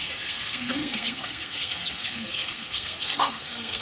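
Maggi noodles cooking in a pan on a gas stove, giving a faint, steady sizzling hiss. Two short soft knocks come near the end.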